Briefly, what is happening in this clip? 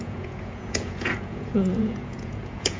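Metal snap hooks on the shoulder strap of a 3.1 Phillip Lim Pashli Nano leather satchel clicking and clinking as they are clipped onto the bag's rings: several sharp clicks.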